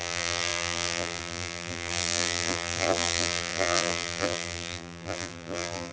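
Sauce, sugar and seasonings sizzling in hot oil in an aluminium pot while a wooden spoon stirs them, with occasional light knocks of the spoon against the pot. The sizzle drops away near the end, leaving mainly the knocks.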